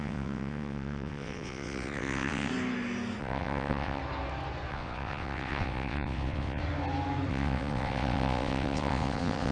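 Racing superbike engines heard trackside as the bikes go by. The engine notes fall in pitch near the start and again about two and a half seconds in, then several bikes run on together with steady, layered engine tones.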